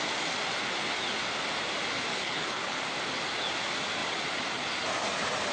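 Waterfall: the steady rush of falling water. It gets a little louder and fuller about five seconds in.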